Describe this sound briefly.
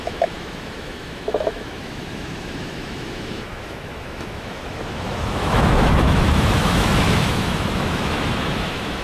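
Surf.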